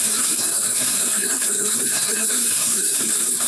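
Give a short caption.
Steady rush of a vacuum cleaner's motor and suction feeding a LEGO vacuum engine.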